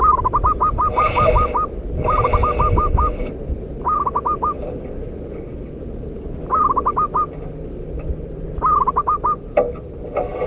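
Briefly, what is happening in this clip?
Zebra dove (perkutut) singing.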